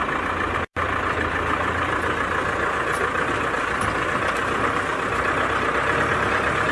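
Engine of an open safari vehicle running as it drives along a dirt track, a low, steady engine-and-road noise heard from inside the vehicle. The sound drops out for an instant about half a second in.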